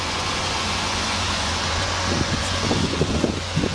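Chevrolet Impala's engine and drivetrain running in drive on jack stands, the wheels off and the brake discs spinning freely: a steady low drone. Irregular thumps and rustles come in over the second half.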